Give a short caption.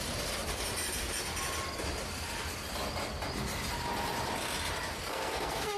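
Covered hopper cars of a Norfolk Southern freight train rolling past, wheels rumbling and clattering over the rails, with a steady high-pitched squeal above.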